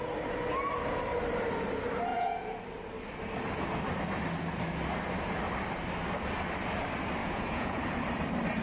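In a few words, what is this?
train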